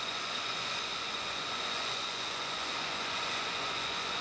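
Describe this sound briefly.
F-35A Lightning II's Pratt & Whitney F135 jet engine running steadily at idle.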